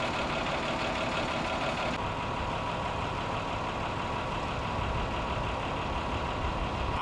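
A vehicle engine idling steadily; about two seconds in it gives way to a quieter steady hum. Near the end there is a brief, louder sound like a voice.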